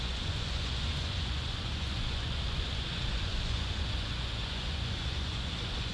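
Steady wind buffeting an outdoor microphone: a low rumble under a constant hiss.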